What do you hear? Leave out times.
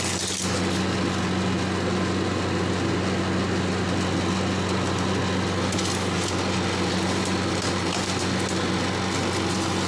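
A steady low hum with a few light rustles and clicks.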